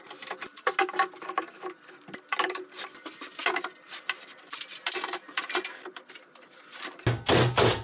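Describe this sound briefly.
Pine timber pieces and bar clamps knocked and clicked as a frame is fitted together on a bench.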